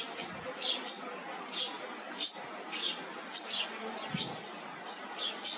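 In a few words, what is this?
wattlebird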